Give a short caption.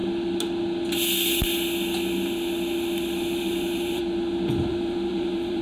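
TIG welding torch tacking thin stainless steel tube sections together. There are three spells of hissing arc.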